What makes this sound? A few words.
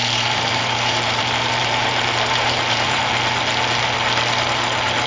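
electric motor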